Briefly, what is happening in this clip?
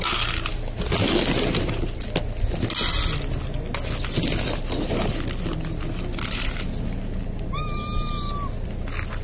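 A plastic bag of dry cat food crinkling and kibble rattling onto ceramic plates, in several separate bursts.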